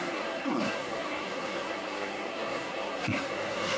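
Steady electrical mains hum made of several fixed low tones, heard on a video-call audio feed, with two short faint blips, one just under a second in and one near the end.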